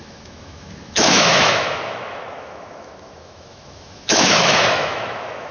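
Two rifle shots from an Armalite SPR Mod1 AR-15 in 5.56 mm, about three seconds apart, each dying away over a second or so.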